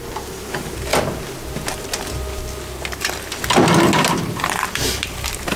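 Footsteps crunching and clicking irregularly over loose rubble, broken tile and brick debris, with a heavier crunch a little past three and a half seconds in.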